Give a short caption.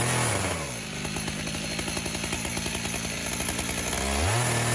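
Chainsaw on a chainsaw mill ripping lengthwise through a sycamore log. The engine is held at high revs, its pitch sagging and recovering with the load of the cut.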